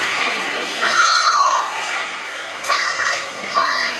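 High-pitched children's shouting and cheering during a scramble in front of the net at a ringette game. One long falling yell comes about a second in, with shorter shouts near the end.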